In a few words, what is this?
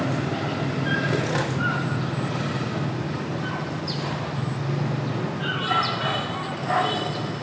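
tennis ball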